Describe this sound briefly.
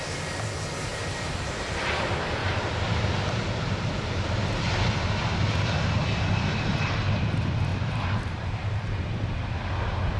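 Airbus A330-343 with Rolls-Royce Trent 700 turbofans at takeoff thrust as it rolls, rotates and lifts off.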